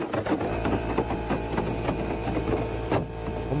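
A handheld metal stylus dragged along the surface of a surfboard, 'playing' it: a scratchy, rattling buzz with steady tones running under it.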